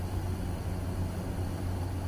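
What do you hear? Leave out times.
A heavy engine running steadily: a loud, even rumble with a deep hum.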